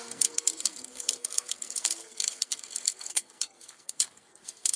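Steel sill repair panel being bent by hand and handled against the metal trailer: a run of sharp clicks and knocks, thinning out after about four seconds.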